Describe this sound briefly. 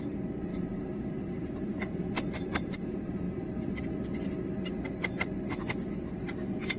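Light, scattered metal clicks and clinks of a small forged iron brooch ring and pin being handled with blacksmith's tongs against the anvil, over a steady low hum.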